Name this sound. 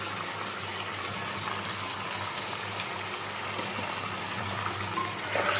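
frying oil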